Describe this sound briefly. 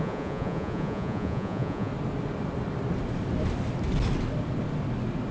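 Interior noise of a Q70 city bus cruising on a highway: steady engine drone and tyre and road rumble.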